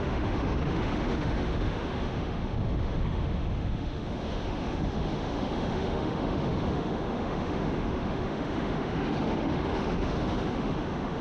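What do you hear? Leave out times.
Sea surf breaking on the beach, with wind buffeting the microphone. The noise swells and eases a few times as the waves come in.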